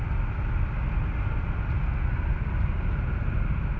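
Steady road and engine noise inside a vehicle's cabin while driving at highway speed, a low rumble with a lighter hiss of tyres and wind.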